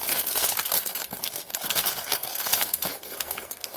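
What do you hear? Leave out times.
Thin plastic bag crinkling and crackling as it is handled and tipped to pour crunchy salad-topping strips.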